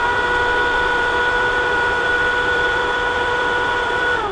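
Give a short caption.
Buell XB motorcycle's electric engine cooling fan, switched on by the ECM's fan test.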